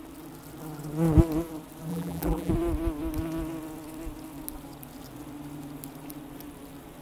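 Honey bees and yellow jacket wasps buzzing at a hive entrance. A wing buzz passes close about one and a half seconds in and again a second later, louder, with a wavering pitch.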